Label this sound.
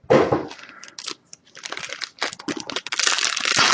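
foil wrapper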